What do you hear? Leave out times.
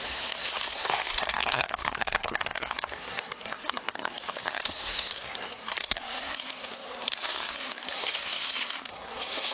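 Vacuum cleaner running with a steady motor hum, under dense crunching and crackling as dirt is sucked up from a rug.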